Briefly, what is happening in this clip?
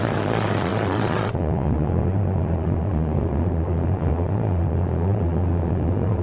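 Motorcycle engine running on the move, under a rush of wind and road noise.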